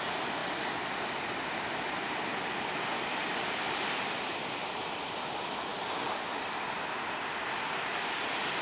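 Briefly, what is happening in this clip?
Rough storm surf breaking on a sandy beach: a continuous wash of waves that swells louder as each breaker comes in and eases between them.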